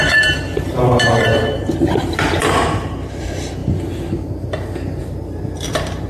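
Dishes clinking as steamed rice flour is scooped with a metal spoon into a glass bowl: a few sharp, ringing clinks in the first three seconds, then only light scattered taps.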